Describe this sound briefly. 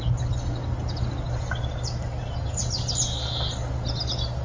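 Small birds chirping on and off throughout, short high calls over a steady low rumble.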